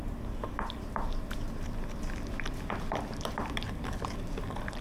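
Wooden spoon stirring thick mayonnaise mixed with paprika and ground spices in a glass bowl, making short irregular clicks and squelches.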